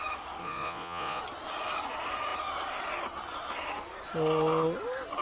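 A flock of caged white laying hens clucking and calling in a steady chorus, many short calls overlapping; a man's voice comes in near the end.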